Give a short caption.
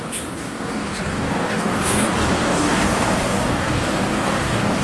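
Large tour bus passing close by and pulling away, its diesel engine running with a steady low hum over tyre and traffic noise.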